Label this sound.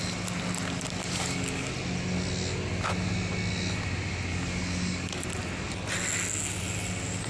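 engine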